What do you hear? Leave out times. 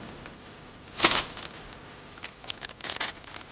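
Newspaper sheets rustling and crinkling in short bursts as the pages are handled.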